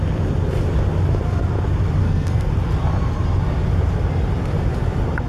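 Steady low outdoor rumble, with one sharp click about five seconds in.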